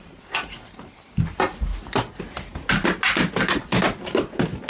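Rapid, irregular slaps and knocks of a children's play fight, starting about a second in and growing denser and louder.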